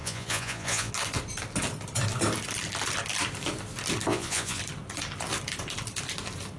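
Clear plastic wrapping being worked off a small rubber stamp by hand: irregular crinkling rustles and quick light clicks, like fitful typing.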